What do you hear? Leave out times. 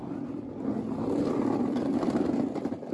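Hard plastic wheels of a children's ride-on toy rolling over brick pavers close by.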